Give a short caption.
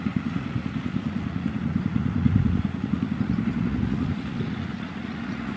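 Small single-cylinder diesel engine of a homemade farm truck running with a rapid, even beat while hauling a load of rice sacks, with some clatter from the machine.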